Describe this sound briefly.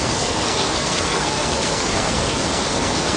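Steady rushing water noise with slow rises and falls in level.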